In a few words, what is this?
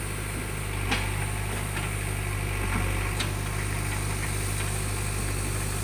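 backhoe loader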